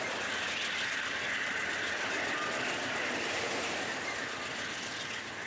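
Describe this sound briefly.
Amtrak Empire Builder passenger train passing close at speed.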